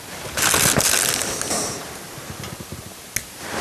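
A burst of rustling, crackling handling noise starting about half a second in and lasting over a second, then a single sharp click near the end.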